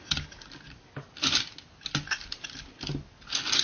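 Plastic 3D-printed circular sock knitting machine clicking and rattling as its needle cylinder is turned by hand, the metal needles moving in their slots, in irregular clusters of clicks.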